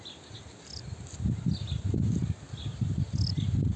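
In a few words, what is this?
farm animal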